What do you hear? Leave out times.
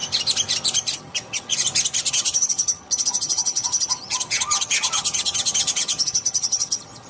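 A caged sogon (sogok ontong) sunbird singing.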